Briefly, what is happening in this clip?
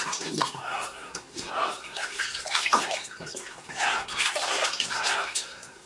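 A man retching and vomiting.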